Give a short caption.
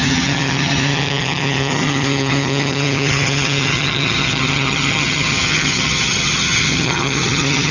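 Engine-driven pressure washer running steadily, with the constant hiss of the high-pressure water jet striking a brick wall.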